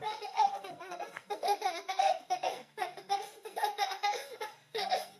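A toddler laughing hard in a long string of short, high-pitched bursts, with a brief break near the end.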